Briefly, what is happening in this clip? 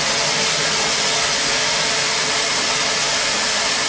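Power drill spinning a spring-cable drain snake from its wire drum, the cable turning down a clogged floor drain.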